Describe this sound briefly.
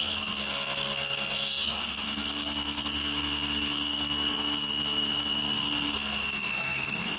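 Belt-driven spindle of a small hobby CNC mill whining steadily at a high pitch while an end mill cuts a metal block on a trochoidal toolpath.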